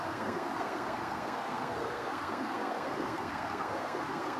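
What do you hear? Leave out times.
A hill river, swollen and muddy after overnight rain, rushing steadily over boulders in shallow rapids.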